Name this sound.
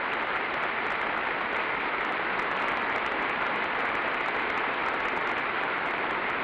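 applause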